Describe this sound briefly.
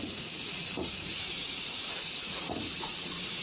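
Socket wrench clicking and clinking on metal while the mounting nuts of a new fuel injection pump are tightened onto a 1115 diesel engine's crankcase.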